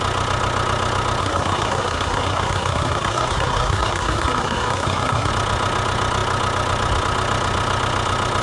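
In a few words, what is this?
engine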